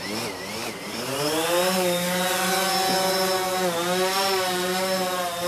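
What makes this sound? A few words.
drone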